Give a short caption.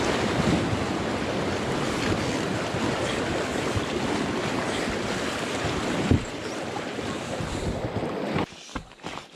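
Whitewater rushing and splashing around a small inflatable raft drifting through a rapid: a loud, steady churning of water.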